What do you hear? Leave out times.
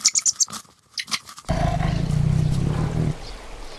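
A rabbit nibbling and chewing, heard as a quick run of crisp crunches.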